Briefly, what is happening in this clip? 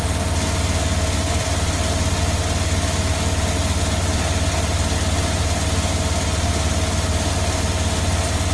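Front-loading washing machine running, a steady low hum with a constant motor whine that holds unchanged throughout.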